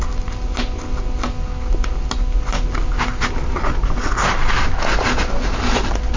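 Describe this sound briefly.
Hands handling the paper release sheet on a diamond painting canvas: scattered light taps and clicks of fingers on the paper.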